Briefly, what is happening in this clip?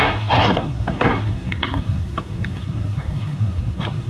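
Folding knife cutting and scraping through the packing tape and cardboard of a toy box, in several short, irregular scrapes.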